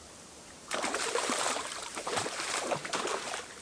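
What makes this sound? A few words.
fish splash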